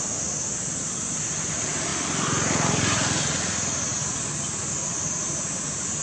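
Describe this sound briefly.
Steady outdoor engine rumble.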